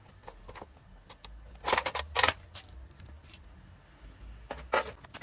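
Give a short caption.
Canon inkjet printer being taken apart by hand: its plastic casing and inner parts click and clatter as they are handled, and a screwdriver works at the screws.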